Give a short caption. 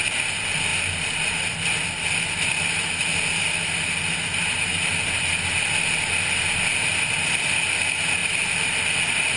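Wind rushing over a roof-mounted camera, with the Honda Civic 1.5's engine running hard underneath, a steady drone at track speed.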